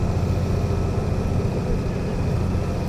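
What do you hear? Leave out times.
2018 Honda Gold Wing's flat-six engine running steadily at low speed, about 10 miles an hour, as the bike rolls along a dirt road.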